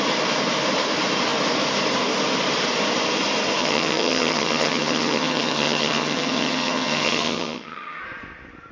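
Electric mixer grinder running steadily, grinding the baked dough into fine churma powder, then switched off sharply about eight seconds in.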